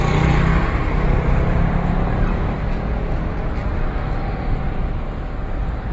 Fuxing Road, Shanghai - At intersection
Walking on the road, Pedestrians, Traffic Sound, Binaural recording, Zoom H6+ Soundman OKM II
26 November 2013, ~18:00